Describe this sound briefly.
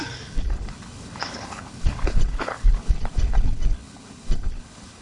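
Footsteps crunching on loose rocky desert ground at an uneven walking pace, with several louder deep thumps among them.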